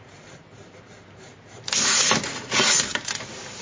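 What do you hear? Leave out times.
Graphite pencil sketching on sketchbook paper: soft scratchy strokes.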